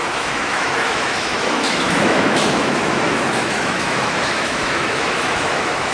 Exploring very deeply a flooded mine, in a difficult to walk place. Reverb is quite important.